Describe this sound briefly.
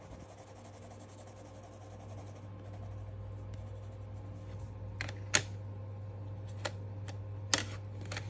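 Coloured pencil scratching faintly on sketchbook paper.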